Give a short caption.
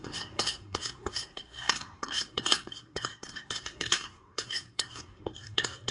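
A utensil tapping and scraping against a plate to knock ground spices off onto raw meat for a marinade.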